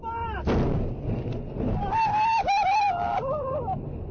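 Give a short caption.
Steady low engine drone inside a truck cab.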